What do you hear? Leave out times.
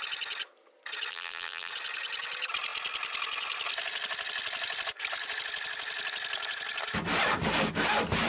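Handsaw cutting crosswise through the ends of wooden tabletop boards and the plywood clamped beneath them.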